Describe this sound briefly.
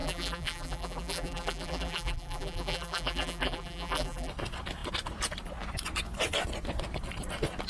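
Eating sounds of soft braised fatty pork: irregular wet, sticky clicks and smacks of chewing and of fingers pulling the gelatinous meat apart.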